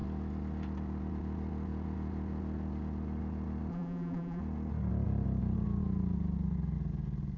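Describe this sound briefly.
Corded angle grinder cutting through steel rebar in a concrete footer.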